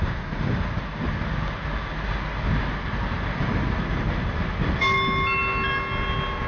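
Class 143 Pacer diesel railbus rumbling as it moves off, with its engine and wheels running steadily under the floor. About four and a half seconds in, a station PA chime of several ringing notes, one after another, sounds over the rumble and rings on for a few seconds, ahead of a platform announcement.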